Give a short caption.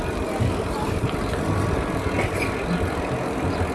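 Steady low rumble of wind on the microphone and tyres rolling on asphalt from a moving gravel bike.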